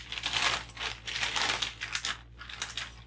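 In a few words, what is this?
paper bag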